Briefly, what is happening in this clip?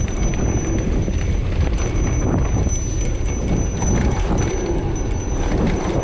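Electric mountain bike riding fast over a dirt forest trail: a steady rumble of tyres and wind with the bike clattering and rattling over bumps, and a thin steady high whine throughout.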